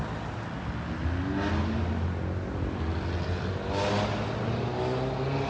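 A motor vehicle engine running nearby, its pitch rising as it accelerates about a second in and again around four seconds in.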